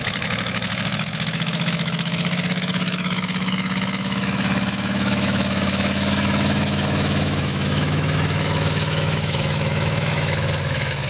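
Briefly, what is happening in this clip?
Lifted mud-bogging pickup truck's engine running loudly as it drives through the mud, its pitch rising and falling with the throttle.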